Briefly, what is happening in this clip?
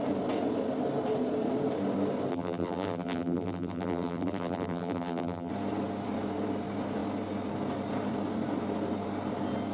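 Electric dough sheeter's motor and rollers running with a steady hum as dough is fed through the rollers, with a few faint clicks.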